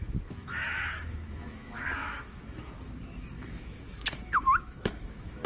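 A crow cawing twice, two harsh calls about a second apart. Later comes a short whistled chirp that dips and rises again, along with a few sharp clicks.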